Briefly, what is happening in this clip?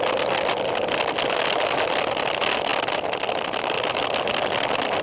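Mountain bike descending a rocky, loose-stone trail: a steady, loud rush of wind and tyre noise with constant fine rattling as the wheels run over stones.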